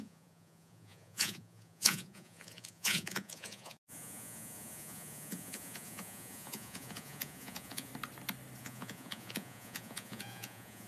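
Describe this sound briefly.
Hands squeezing, stretching and poking slime, making sharp sticky pops and clicks.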